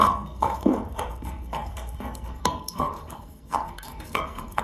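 Wet chalk bitten with a loud crunch at the start, then chewed: a run of irregular wet crunches and clicks from the mouth.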